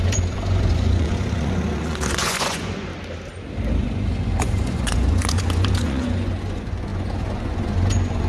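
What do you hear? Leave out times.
Forklift engine running with a steady low rumble as the truck moves slowly, broken by several brief bursts of hiss.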